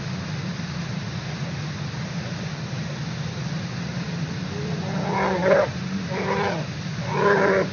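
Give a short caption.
Steady rushing of a river waterfall.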